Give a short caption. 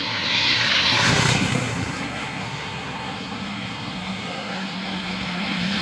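Street traffic: vehicles driving past on the road.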